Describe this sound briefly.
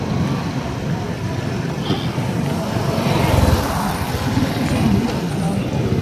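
Motorcycle engine running over a steady low street rumble of passing traffic.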